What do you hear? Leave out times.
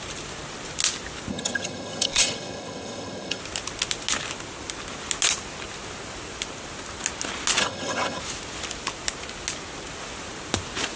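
Small dry twigs being broken up for kindling by hand: sharp, irregular cracks and clicks, some twenty in all.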